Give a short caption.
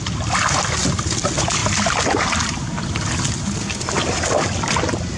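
Monkeys splashing in shallow river water and scrambling through wet grass at the bank, heard as two bursts of splashing and rustling.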